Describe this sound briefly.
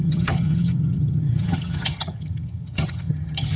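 Metal tongs tossing raw seasoned chicken wings in a bowl.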